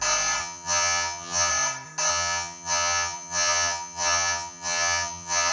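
Security dome siren blaring a loud pulsing alarm, about three blasts every two seconds, each a shrill cluster of steady high pitches. It is set off because the door was opened while the home security system was armed.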